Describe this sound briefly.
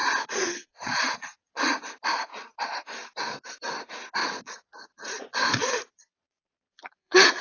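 A young woman breathing in quick, gasping breaths close to the microphone.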